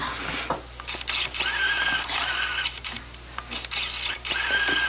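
Camera autofocus motor whirring in several short spells, a thin whine each time, as the lens hunts for focus on a blurry close-up, with small handling clicks in between.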